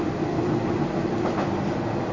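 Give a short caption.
Single-track local diesel railcar running, heard from the driver's cab: a steady engine and running drone, with the wheels clicking over rail joints every so often.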